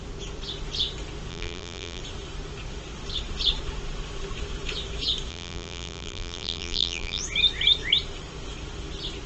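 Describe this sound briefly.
House sparrows chirping at a feeder.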